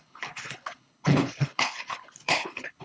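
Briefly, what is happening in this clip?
Cardboard and paper being handled as a sealed hockey card box is opened by hand: the box scraping and sliding apart, its inner packaging pulled out and torn, in irregular rustles, crinkles and clicks.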